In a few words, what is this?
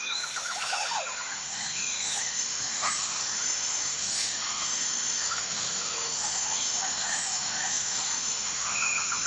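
birds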